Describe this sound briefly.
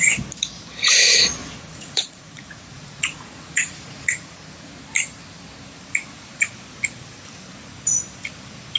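Close-up eating sounds of roasted snake meat being pulled off a bamboo skewer and chewed.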